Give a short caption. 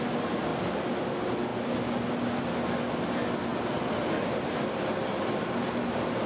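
Diesel locomotives idling in an enclosed underground station, a steady loud drone with a constant hum, mixed with crowd chatter.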